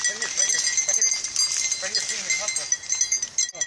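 Beagles baying in short, repeated yelps about twice a second: the hounds opening on a freshly jumped rabbit's track. A high metallic jingling rings on throughout.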